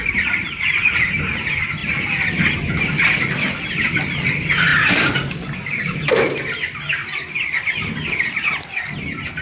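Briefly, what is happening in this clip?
A large flock of young white broiler chickens calling all together in a dense, constant high chorus, with a few louder calls standing out.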